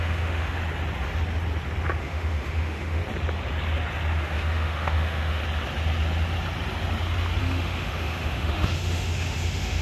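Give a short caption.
Shallow stream running over stones: a steady rushing hiss of water, with a steady low rumble underneath.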